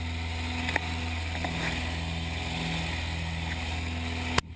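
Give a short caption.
Propeller-driven jump plane's engines droning steadily through the open side door, with wind rushing past.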